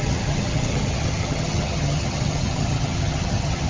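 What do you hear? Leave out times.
2011 Dodge Ram 1500 idling with its A/C blower running, a steady low rumble with hiss.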